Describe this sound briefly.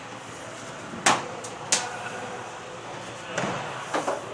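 Several metallic knocks and clinks as a long disconnected elevator control rod is handled and drawn out through the aircraft's fuselage frames.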